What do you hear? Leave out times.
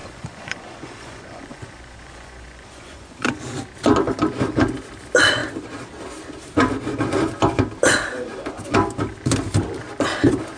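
A plastic drain pipe and its slip nut being handled and threaded onto a sink drain by hand.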